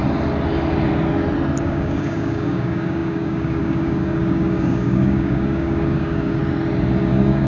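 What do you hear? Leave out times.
Claas Jaguar 870 self-propelled forage harvester working, its engine and chopping gear making a steady drone as it chops grass and blows it into the trailer alongside, with the tractor pulling that trailer running at the same time.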